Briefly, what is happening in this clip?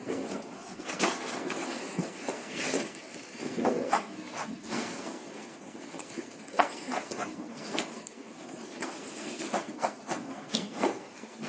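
Flowers and foliage being handled and fitted into a floral arrangement: irregular rustling with scattered light clicks and taps.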